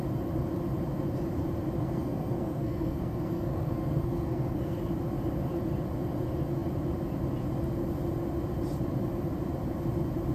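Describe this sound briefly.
Steady airliner cabin noise: an even low rumble and rush of air from the engines and airflow around the fuselage, unchanging throughout.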